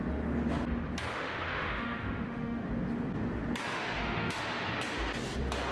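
Hammer blows on a sheet-steel machine housing, each strike sharp with a metallic ringing tail. One blow about a second in rings on for a couple of seconds, then about five quicker blows follow near the end as the steel panel is tapped into shape.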